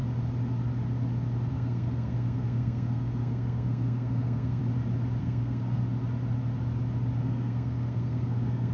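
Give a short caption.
A steady low hum that stays constant, with no change in pitch or level.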